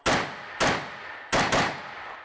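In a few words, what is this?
rifle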